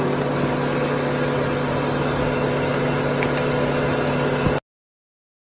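Steady electric hum with a whirring fan, from a cooking appliance heating a pot of milk. It cuts off abruptly about four and a half seconds in, leaving dead silence.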